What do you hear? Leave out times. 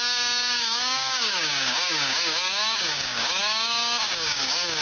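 King Motor 30.5cc two-stroke petrol engine of a large-scale RC buggy, heard close up from a camera on the car, revving up and down as the throttle is worked while driving.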